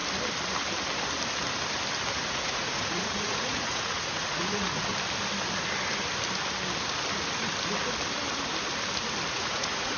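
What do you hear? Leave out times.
Steady rain falling in a thunderstorm: a constant, even hiss with scattered small drop ticks.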